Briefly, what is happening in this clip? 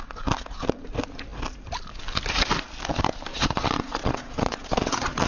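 Crushed ice being bitten and chewed close to the microphone: a continuous run of rapid, crisp crunches.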